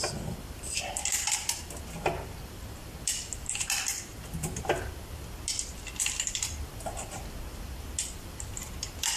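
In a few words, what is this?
pistol magazine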